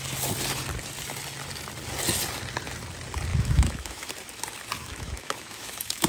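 Large squash leaves rustling and crackling as a hand pushes through the plants, with scattered faint clicks and a couple of low bumps about halfway through.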